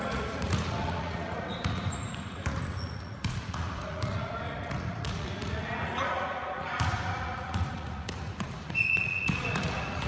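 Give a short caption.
Several basketballs dribbled on a hardwood gym floor, a rapid, irregular patter of bounces, under indistinct voices.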